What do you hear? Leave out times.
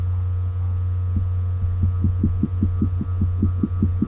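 Steady low electrical hum from the recording setup.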